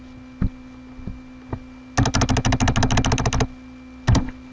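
Computer keyboard keys clicking: a few single keystrokes, then a rapid run of about twenty keystrokes lasting a second and a half, then two quick clicks close together.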